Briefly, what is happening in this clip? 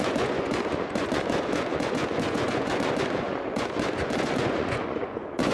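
Fireworks display: a dense, continuous barrage of aerial shells bursting.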